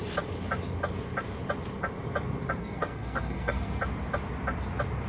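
A steady, even ticking, about four ticks a second, inside the cab of a Scania truck, over the low hum of its idling diesel engine.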